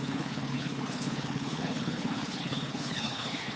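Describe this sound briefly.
An engine running steadily with a low, pulsing drone.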